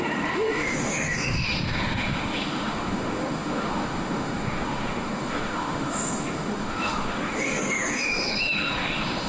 06:00 AM Dawn Chorus. With Jackdaws, Seagulls and a pigeon added to the usual bunch (Blackbird, Robin, Wren etc.).
Zoom H2 internal mics.